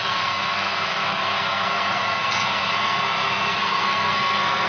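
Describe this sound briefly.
Battery-electric two-wheel tractor pulling a moldboard plow: a steady whine from its electric motor and gear drive, made of several held tones, growing louder as it comes closer.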